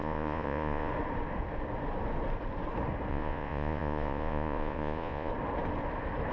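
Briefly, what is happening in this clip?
Steady wind and road noise from an electric scooter riding along a street at speed, with a faint steady whine underneath.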